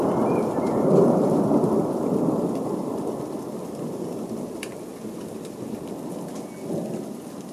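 Thunder rumbling and slowly dying away, with a fresh swell about half a second in and another near the end.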